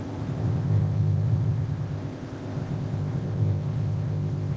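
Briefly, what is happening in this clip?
Twin piston engines and propellers of a Piper PA-31 Navajo heard inside the cabin.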